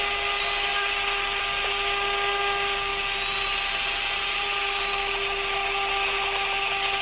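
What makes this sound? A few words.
CD drive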